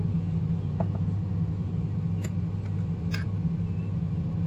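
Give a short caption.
Steady low machine hum, with a few faint light clicks scattered through it.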